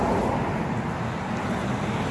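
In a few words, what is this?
road traffic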